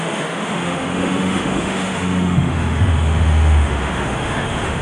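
Steady rush of whitewater on river rapids. A low rumble swells from about a second in and cuts off suddenly near four seconds.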